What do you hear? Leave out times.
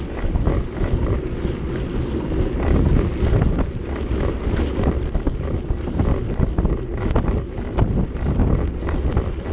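Wind buffeting the microphone of a camera on a cross-country mountain bike riding a dirt and gravel track, with steady tyre rumble and frequent rattles as the bike goes over bumps.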